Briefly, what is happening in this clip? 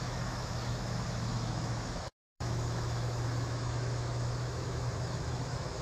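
Steady outdoor background noise.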